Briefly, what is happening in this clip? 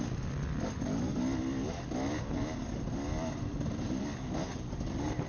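Enduro motorcycle engine running under way, its pitch rising sharply several times as it is revved and falling back between, over a steady rushing noise.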